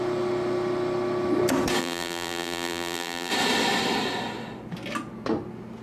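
VacMaster VP215 chamber vacuum sealer's pump running with a steady hum. About one and a half seconds in there is a sharp click, then a loud rush of air back into the chamber that fades away over the next few seconds: the vacuum is released and the jar lids are drawn down tight. A few clicks follow near the end as the lid is lifted.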